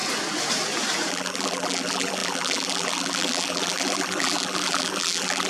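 Steady rushing outdoor background noise, with a few short crackles near the end.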